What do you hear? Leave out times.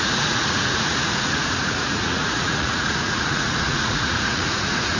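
River rapids and a waterfall, white water rushing steadily over rock ledges.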